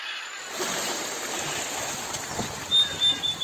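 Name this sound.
frog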